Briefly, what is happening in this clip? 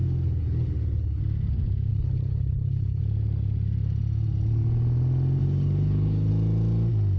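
1977 BMW R60/7's air-cooled flat-twin engine running under way at a steady pitch.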